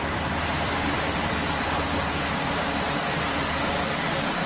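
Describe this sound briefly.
A Navy Seahawk helicopter's twin turboshaft engines and rotor running at high power through lift-off from a carrier flight deck. It makes a loud, steady noise with a constant high turbine whine.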